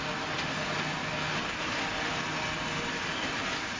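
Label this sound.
freight train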